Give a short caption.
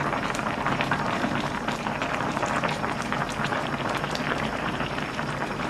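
Spicy red broth of soup tteokbokki, with rice cakes and fish cakes, boiling in a pot: a dense, steady crackle of popping bubbles.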